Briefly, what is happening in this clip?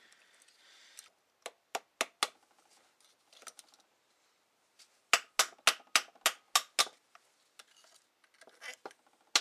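Sharp metal-on-metal clicks and taps as the steel balls, cage and inner race of a 1996 Ford Escort's outer CV joint are worked out of the housing: a few scattered clicks.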